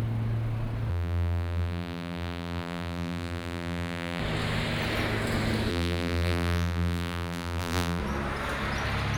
牡丹社事件紀念公園, Pingtung County - In the parking lot
In the parking lot, traffic sound, Bird cry, Dog barking, Plane flying through
Mudan Township, 199縣道